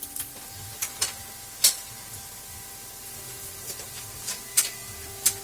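Scattered sharp clicks and knocks of things being handled and set down, the loudest about one and a half seconds in, over a steady electrical hum.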